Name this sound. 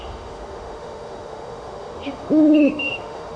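owl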